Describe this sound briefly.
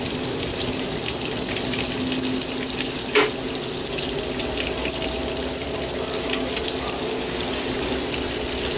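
Brastemp Ative! BWP11 top-loading washing machine filling its tub: water pours in over the clothes in a steady rush.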